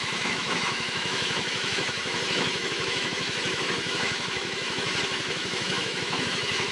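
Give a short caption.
JG 125 chopper running steadily, driven by a small petrol engine, its blades chopping feed material that pours out of the chute. The engine's running note and the cutter's dense whirring noise hold steady with no change in speed.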